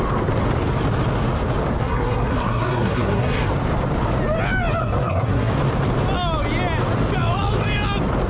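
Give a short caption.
Boulder Dash wooden roller coaster train running fast along its wooden track: a loud steady rumble and clatter of the wheels. Short yells from the riders break through several times.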